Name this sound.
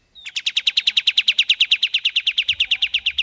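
bulbul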